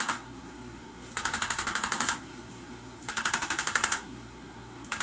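Arthrostim handheld chiropractic adjusting instrument firing rapid taps, about a dozen a second, in bursts of about a second roughly every two seconds, four bursts in all. It is delivering an instrument adjustment to a pregnant patient's rib cage.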